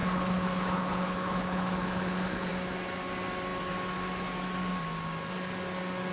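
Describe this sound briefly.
Contour edge-banding machine running: a steady motor hum over a hiss of air or dust extraction.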